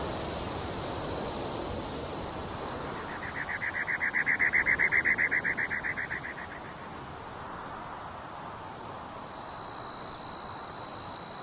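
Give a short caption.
Outdoor nature ambience: a steady rushing noise like wind.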